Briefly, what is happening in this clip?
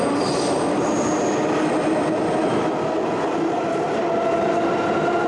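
Subway train pulling out: its traction motors whine, rising in pitch as it accelerates, over a steady rumble of wheels on rail, with a brief high wheel squeal.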